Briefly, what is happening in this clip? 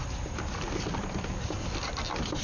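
Scattered light clicks and knocks as an old Panasonic car battery is worked loose and lifted out of an engine bay.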